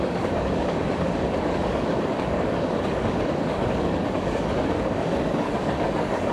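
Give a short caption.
Freight train of tank cars rolling past, steady clatter of steel wheels over the rail joints.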